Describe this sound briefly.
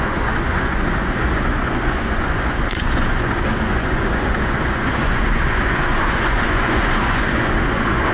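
Quest velomobile rolling on a wet street, heard from inside its shell: a steady rolling rush of tyres and body.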